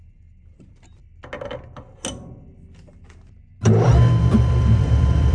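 A few light knocks and clicks, then about four seconds in a 13x40 manual metal lathe starts up suddenly and runs steadily, with a low hum and a thin high whine from its motor and gearing.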